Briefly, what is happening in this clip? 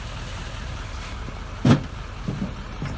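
GMC Sierra Denali HD pickup idling steadily while backing a boat trailer down the ramp.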